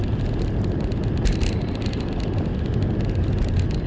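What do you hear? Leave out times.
Wind buffeting the microphone of a camera riding on a moving bicycle, a steady low rumble with frequent small clicks and rattles over it.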